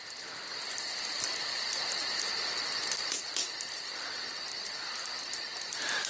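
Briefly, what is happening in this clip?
Crickets chirping: a steady high trill with fast regular pulses, as in a night ambience, broken by scattered sharp clicks.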